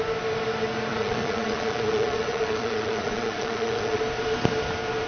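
A steady hum made of several constant tones over a faint hiss, unchanging throughout, with one faint click about four and a half seconds in.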